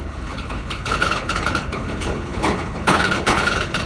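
Long freight train's wagons in a rail yard: a steady low rumble under irregular metallic knocks, with a thin high squeal heard twice, about a second in and again near the end.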